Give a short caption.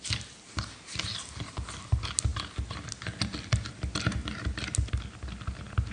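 A silicone spatula stirs thick chili-ketchup sauce with sugar in a glass bowl.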